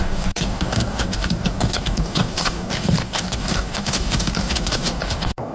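Horses' hooves clopping on hard dry ground in a quick, uneven clatter that cuts off abruptly near the end.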